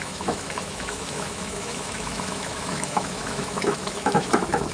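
Thick yogurt-based curry gravy bubbling and spluttering in a frying pan on high flame while it reduces, with a spatula stirring through it and scraping the pan. The stirring clicks come thicker and louder near the end.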